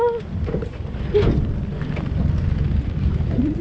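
A short laugh, then a steady low rumble with scattered light taps and patter on an aluminium fishing boat in rough weather.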